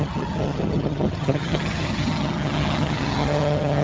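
V8 engine of a V8-swapped Mazda RX-7 running as the car drives by on a track: a steady low rumble, with the engine note climbing near the end.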